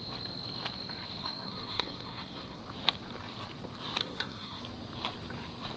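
Insects trilling in one steady high note that fades about two seconds in. Scattered small clicks and knocks from footsteps and handling run underneath.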